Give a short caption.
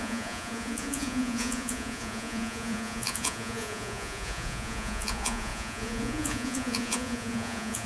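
Scattered clicks of computer keys and a mouse, in small irregular clusters, over a steady low background hum.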